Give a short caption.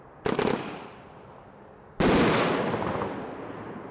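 Shots from a 500 g, 15-shot Captain Spaulding consumer firework cake.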